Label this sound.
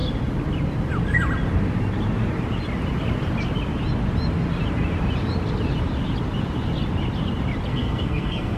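oriole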